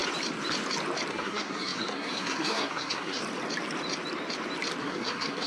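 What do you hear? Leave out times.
Flowing river water: a steady, faint rush of current with small trickling splashes.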